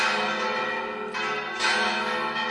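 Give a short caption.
Several church bells pealing together, their strokes overlapping in a continuous, uneven clangour.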